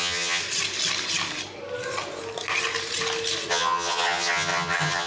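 A metal spoon beating raw eggs with ground spices in a stainless steel bowl: wet stirring, then quick rapid clinks of the spoon against the bowl's side that come thicker in the second half.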